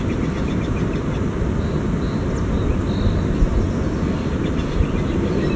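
Wind buffeting the microphone as a steady low rumble, with faint high bird chirps now and then.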